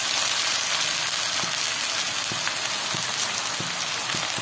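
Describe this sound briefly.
Oil sizzling in a steel pan of fried onions, peanuts and curry leaves, with small scattered pops, as soaked poha (flattened rice) is added by hand.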